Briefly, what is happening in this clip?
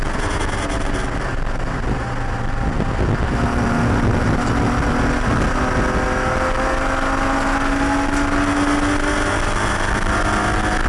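Race car engine under hard acceleration.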